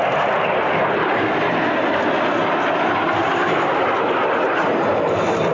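Dassault/Dornier Alpha Jet trainers of the Patrouille de France flying past in formation, their turbofan engines making a steady, loud jet roar.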